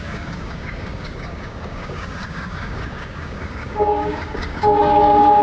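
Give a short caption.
Passenger train running on the track with a steady rumble and rattle.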